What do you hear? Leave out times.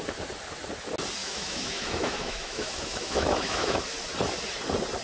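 Hurricane-force wind and driving horizontal rain: a loud, continuous rushing noise that surges with each gust, with deep rumbles in the strongest gusts.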